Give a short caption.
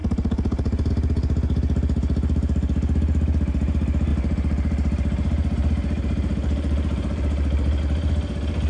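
Yamaha FZ-X's 149 cc air-cooled single-cylinder four-stroke engine idling steadily through its exhaust, an even, rapid beat of firing pulses.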